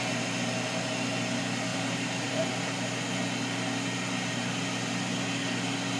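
Air fryer running while it cooks bacon: a steady fan hum that holds level throughout.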